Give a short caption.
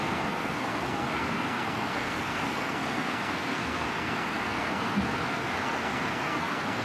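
Heavy rain falling steadily on a tin roof: a loud, even rushing hiss that does not let up.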